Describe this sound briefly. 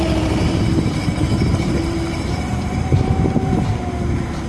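Crawfish boat's engine running steadily.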